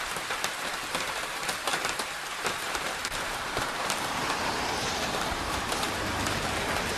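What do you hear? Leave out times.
Steady rain falling on a wet city street, an even hiss.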